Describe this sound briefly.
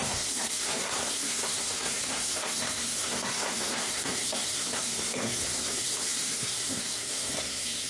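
Steady sizzling from a pot of rice cooking with oil on a gas stove, with scattered clicks and knocks of kitchen items being handled.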